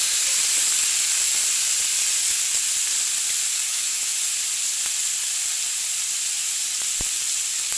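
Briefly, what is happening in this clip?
Marinated chicken kebabs on bamboo skewers sizzling steadily on a hot grill pan.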